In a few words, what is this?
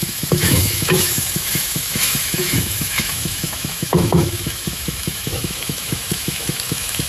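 stirring food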